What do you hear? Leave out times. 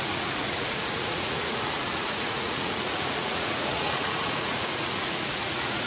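Steady rush of water from a pool fountain spraying into the pool, with faint voices a couple of times.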